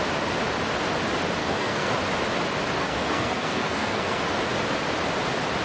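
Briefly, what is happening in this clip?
Waterfall noise.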